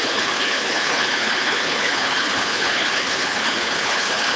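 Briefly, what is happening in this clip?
John Deere 5320 tractor's diesel engine running steadily under load while a John Deere 270 disc mower's cutter discs spin, cutting grass hay.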